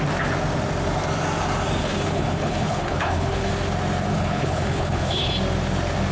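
Sumitomo 265 excavator's diesel engine running steadily, with one short knock about three seconds in.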